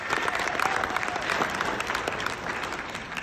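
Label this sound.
applause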